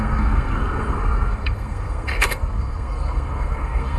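A single sharp click about two and a half seconds in: the Hasselblad 500C/M firing its shutter with the mirror already locked up, over a steady low background rumble.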